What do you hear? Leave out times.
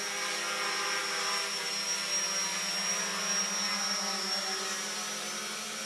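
Homebuilt quadcopter's four electric motors and propellers running in flight: a steady hum with a high whine on top, wavering slightly in pitch and swelling louder a few times as it manoeuvres.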